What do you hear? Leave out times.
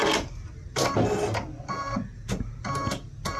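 Baby Lock Visionary embroidery machine stitching small dots of a design.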